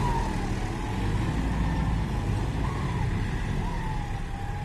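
John Deere 5210 tractor's three-cylinder diesel engine running steadily as the tractor works through soft mud.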